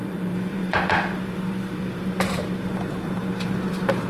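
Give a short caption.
Kitchen handling sounds while spices are added to raw chicken in a plastic tub.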